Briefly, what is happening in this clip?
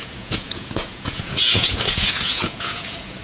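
Sheets of paper and a book handled close to the microphone.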